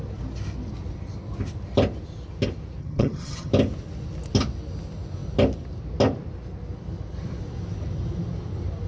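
Sharp metal clicks and knocks, about seven in four seconds, as a banjo fuel-line fitting and hose are handled against a diesel injection pump, over a steady low rumble.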